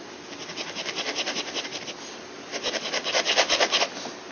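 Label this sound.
pen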